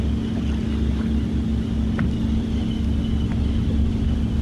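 Steady low rumble of wind and water around a bass boat, with a constant low hum and one faint click about two seconds in.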